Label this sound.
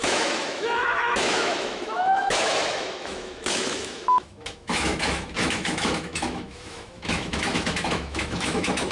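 guitar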